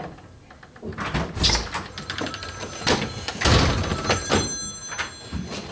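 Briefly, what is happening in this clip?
Door latch clicking and a wooden interior door being opened and shut with sharp knocks, with a few footsteps.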